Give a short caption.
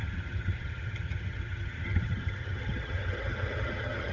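Caterpillar 140M Series 2 motor grader heard from inside its cab: the diesel engine runs with a steady low rumble while the blade is worked.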